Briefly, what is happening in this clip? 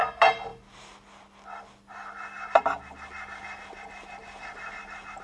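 Paint-coated metal straightedge rubbed back and forth along the hardened guideways of a 1A616K lathe bed, printing the contact spots after grinder scraping.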